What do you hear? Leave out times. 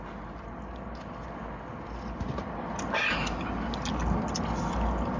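A man chewing a mouthful of burrito with his mouth closed: soft, wet chewing and small mouth clicks over a low steady hum.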